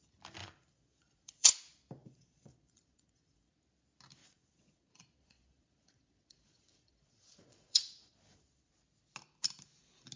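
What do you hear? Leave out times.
Small plastic toys being handled: a toy food pop pressed and tapped against a plastic doll's mouth, giving scattered clicks and taps.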